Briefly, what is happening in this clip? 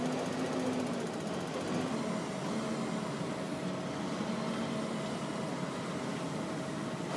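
Tractor engine running steadily while a raised tipping trailer empties its bulk load, a continuous mechanical running noise with a steady hum.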